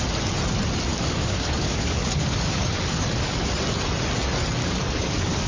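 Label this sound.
thunderstorm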